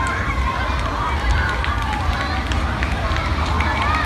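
Distant children's voices, a jumble of faint calls and chatter from a group running, over a steady low rumble.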